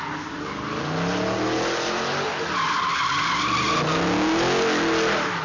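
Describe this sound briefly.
A Dodge Charger doing donuts.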